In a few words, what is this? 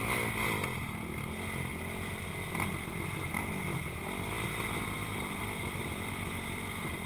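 ATV engine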